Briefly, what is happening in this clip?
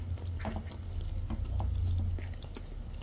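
A person eating a toasted bread sandwich with egg and avocado: scattered soft clicks and chewing sounds close to the microphone, with a steady low hum underneath.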